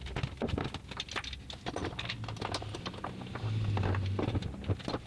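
Irregular light knocks and clicks of hand work on melamine-faced plywood cabinet panels: a bar clamp being tightened on a back panel and a wooden mallet being put down.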